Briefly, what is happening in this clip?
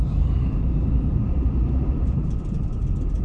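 Steady low rumble of a moving coach heard inside the passenger cabin: engine and road noise, with faint light rattles.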